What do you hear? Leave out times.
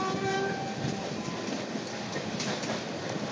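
Electric passenger train running at speed, heard from an open coach door.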